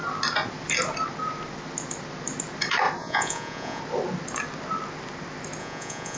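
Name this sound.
keyboard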